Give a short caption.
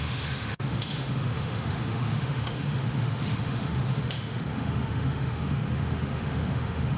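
Pork belly sizzling in a wok as it is stirred and turned with a metal ladle, with a few light taps of the ladle against the pan and a steady low hum underneath.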